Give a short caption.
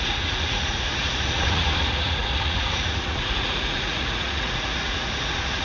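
Wind rushing over the microphone of a camera on a paraglider in flight.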